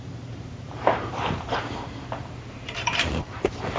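Plastic one-handed bar clamps being set and squeezed onto a wooden file handle on a wooden workbench. There is a knock about a second in, then a series of short clicks and light rattles.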